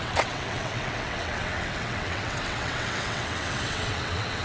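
Steady road-traffic noise with the hiss of tyres on wet pavement, and one short click about half a second in.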